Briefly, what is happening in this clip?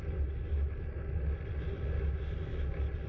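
Wind buffeting the microphone of a handlebar-mounted camera on a moving road bike: a loud, steady low rumble.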